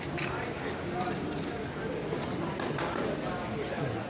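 Voices of several people talking, with three sharp clicks close together about three seconds in.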